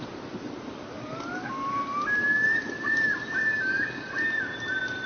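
Common loon calling across the water: a call that glides up over about a second, then holds a high note that wavers up and down in short steps.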